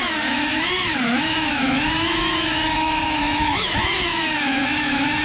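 GEPRC Cinelog cinewhoop FPV drone's motors and ducted propellers whining steadily, the pitch wavering up and down with small throttle changes, with a quick sharp rise and drop about three and a half seconds in.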